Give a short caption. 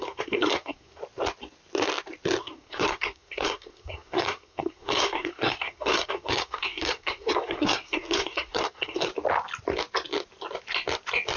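Eating sounds.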